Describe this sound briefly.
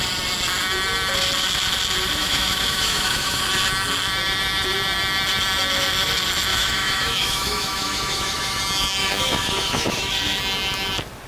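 Small handheld rotary tool running at high speed, its white grinding bit sanding the inside edge of a plastic SIM card adapter frame.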